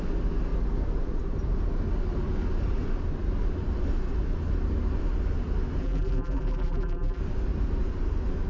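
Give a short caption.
Steady road noise inside a moving car's cabin: tyre roar and engine hum while cruising on an expressway.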